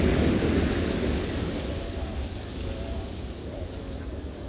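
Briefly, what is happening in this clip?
Ocean surf breaking on a beach.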